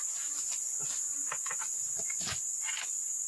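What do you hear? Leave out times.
Steady high insect chorus, with scattered wooden knocks and thumps as heavy sawn ulin (Bornean ironwood) planks are shifted and knock against each other.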